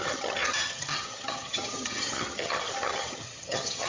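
Sliced onions frying in oil and ghee in a pressure cooker, sizzling steadily, while a metal ladle stirs and scrapes against the pot in irregular strokes. The onions have just gone into the hot fat with whole spices and green chillies.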